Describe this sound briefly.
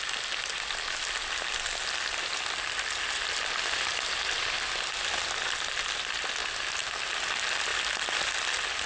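Meat, potatoes and vegetables frying in oil in a cast-iron cauldron: a steady sizzle with fine crackling.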